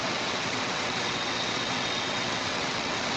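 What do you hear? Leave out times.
Steady, loud rushing hum of idling diesel bus engines and their air-conditioning in the bus garage.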